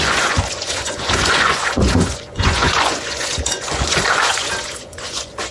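Hands kneading and squeezing a wet meatloaf mixture of raw ground beef, eggs, water and stuffing mix in a bowl: faint, irregular squelching and squishing.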